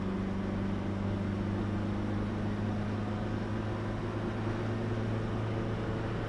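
Renault Trafic van's 2165cc four-cylinder petrol engine running steadily under load at road speed, a steady drone heard from inside the cab along with road and wind noise.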